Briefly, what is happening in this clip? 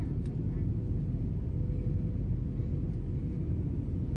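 Airliner cabin noise in flight, heard from a window seat: a loud, steady low rumble of jet engines and airflow, with a faint steady hum above it.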